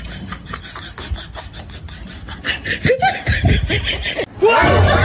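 A person laughing over a fast, even clicking, then an abrupt switch to much louder voices and noise near the end.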